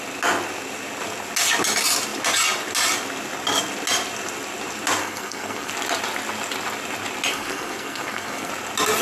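Metal spatula scraping and knocking against a metal frying pan as a vegetable curry is stirred, about a dozen irregular clicks and scrapes with a cluster between one and a half and three seconds in. Under it runs a low steady sizzle of the simmering curry.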